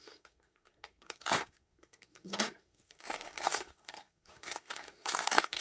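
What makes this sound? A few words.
foil pouch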